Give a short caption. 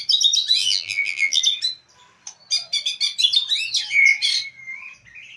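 White-rumped shama (murai batu) singing in a cage.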